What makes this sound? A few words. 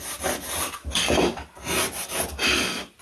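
wood block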